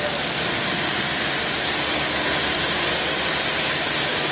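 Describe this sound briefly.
A passenger launch's diesel engine running loud and steady on its lower deck: a dense, even engine noise with a steady high whine over it.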